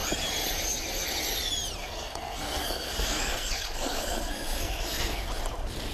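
Electric whine of a VKAR SCTX10 V2 RC truck's 3650 brushless motor, rising and falling in pitch several times as the throttle is worked while the truck churns through snow. A steady hiss and a low rumble run underneath.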